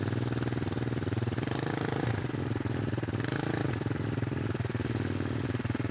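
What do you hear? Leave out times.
Snow bike engine idling steadily, with several brief louder surges as the throttle is blipped.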